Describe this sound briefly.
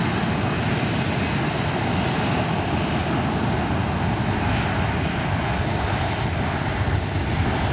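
Business jet's rear-mounted turbofan engines running at taxi power.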